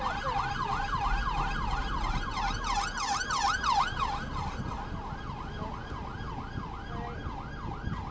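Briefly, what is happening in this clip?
Police siren on a fast yelp.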